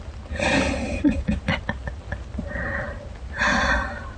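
A woman breathing out softly close to the microphone, twice, with a few small mouth clicks between the breaths.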